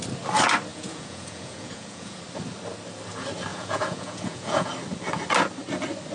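Wood being handled on a workbench: a short scraping slide under a second in, a few light clicks and taps, then one sharp wooden knock about five and a half seconds in.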